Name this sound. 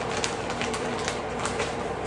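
kitchen utensils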